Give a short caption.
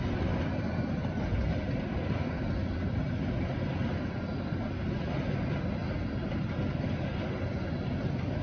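Freight train of open-top hopper cars rolling past at a grade crossing: a steady rumble and clatter of steel wheels on the rails, with a few faint clicks.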